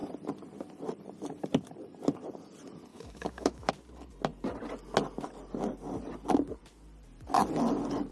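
Hands working a wiring harness into the gap between the dashboard and the A-pillar trim: irregular rustling and scraping with sharp clicks and knocks. A low steady hum comes in about three seconds in.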